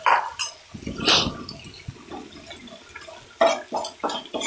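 Wooden spatula stirring and scraping through a thick, sticky sauce in a nonstick frying pan, in wet strokes, with a quick run of short strokes near the end.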